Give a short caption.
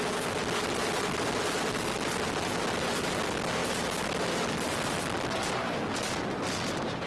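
Shvetsov ASh-82T 14-cylinder radial engine of an Il-14T running loud and steady on a ground run.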